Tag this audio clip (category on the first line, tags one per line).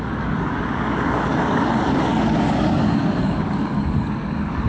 Soundscapes > Urban
city
driving